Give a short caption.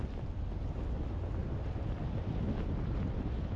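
Wind buffeting the microphone over the rush of rain and wet-road noise from a car driving along a rain-soaked road: a steady noise, heaviest in a deep rumble.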